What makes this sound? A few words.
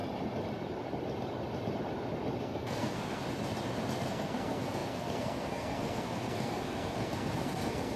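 train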